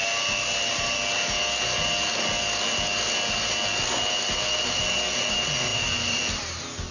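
Electric hand mixer running at a steady speed, its beaters creaming butter, sugar and egg in a glass bowl. The motor's whine comes up to a steady pitch at once, runs evenly, and cuts off about a second before the end.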